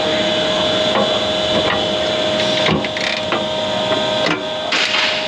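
Socket wrench on a long extension working a rusted 10 mm heat shield bolt, which was soaked with penetrating oil and is hard to break free: a few sharp clicks and creaks at irregular intervals, with a cluster near the end, over a steady hum.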